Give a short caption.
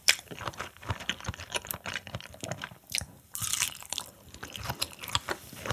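Close-miked chewing of raw seafood sashimi: dense, irregular crunching and wet clicking mouth sounds throughout.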